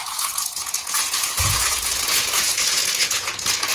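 A plastic bag packed with small bags of square resin diamond-painting drills being handled, the plastic crinkling and the drills rattling inside. There is a dull thump about one and a half seconds in as the bag is laid down on the canvas.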